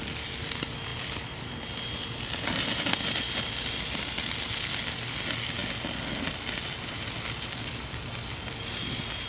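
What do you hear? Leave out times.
A T-bone steak sizzling on the grate of a charcoal kettle grill, with crackling from the hot briquettes underneath.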